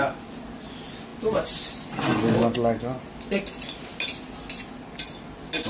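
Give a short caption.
Metal fork clinking and scraping against a ceramic plate as noodles are twirled up and eaten.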